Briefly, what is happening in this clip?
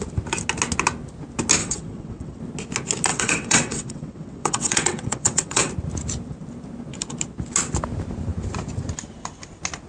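Irregular clicks and knocks of hands handling a battery-powered wall clock and its small plastic parts.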